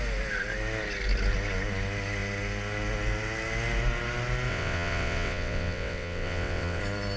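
Two-stroke racing kart engine heard from onboard the kart, its pitch climbing steadily for several seconds under throttle, dropping sharply about five and a half seconds in as the kart slows into a corner, then climbing again.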